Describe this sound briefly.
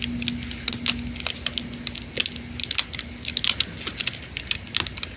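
Close, irregular crackling and clicking of a thin plastic nail-art film sheet being handled and pressed firmly onto a fake nail tip.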